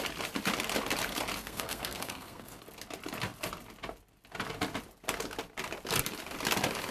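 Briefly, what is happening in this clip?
Cat litter pellets poured from a bag into a plastic litter tray, clattering in long runs along with the rustle of the bag.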